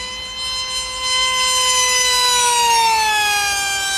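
Multiplex FunJet RC jet's electric motor and pusher propeller whining at high speed on a fly-by. The whine swells to its loudest about three seconds in, then drops in pitch as the plane passes.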